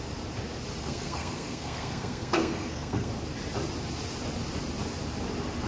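Steady hiss of food frying in a wok over a gas burner, with one sharp knock of a utensil against the pan nearly two and a half seconds in and a few lighter taps later.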